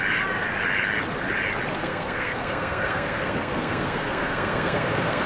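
Water birds giving a series of short nasal calls, roughly two a second, that stop about two seconds in, leaving a faint steady background.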